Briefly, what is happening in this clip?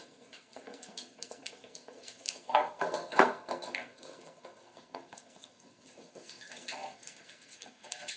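Ferrets rummaging among plastic toys in a bathtub: irregular knocks and clatter of plastic balls and bowls against the bin and the tub, with a few louder knocks scattered through.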